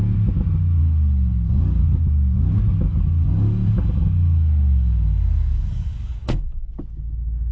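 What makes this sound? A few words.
car engine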